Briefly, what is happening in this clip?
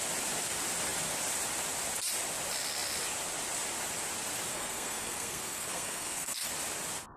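Steady hiss like static, with a few sharp clicks.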